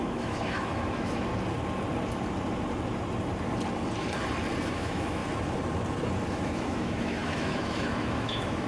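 Tempura-battered fish chunks being deep-fried in hot oil, about 370°F: a steady frying hiss that flares into a louder sizzle as a piece goes in, about half a second in, again around the middle, and once more near the end.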